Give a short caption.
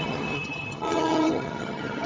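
A horn sounding with a steady, chord-like tone: one long blast.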